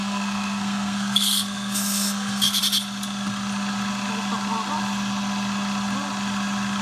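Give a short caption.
Small metal lathe running steadily with a low hum while a boring bar takes a light spring pass in a bore.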